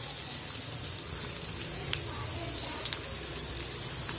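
Chopped onions sizzling in hot oil in a frying pan, a faint crackling hiss with scattered pops.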